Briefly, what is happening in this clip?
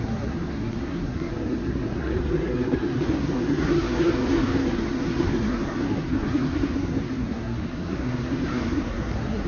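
Wind ambience.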